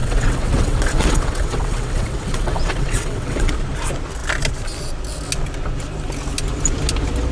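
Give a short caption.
Car driving slowly over a rutted dirt track, heard from inside the cabin: a steady low engine and road rumble with frequent rattles and knocks from the body and loose items as it bumps along.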